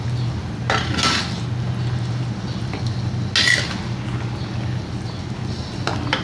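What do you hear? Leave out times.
Metal ladle scraping against a wok as chicken feet braised in soy sauce are stirred.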